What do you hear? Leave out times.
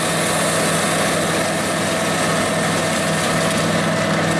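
International 5288 tractor's diesel engine running steadily under load, driving a Vermeer 605M round baler that is baling cornstalks.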